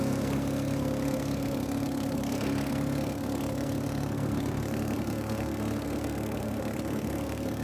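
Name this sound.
boat motor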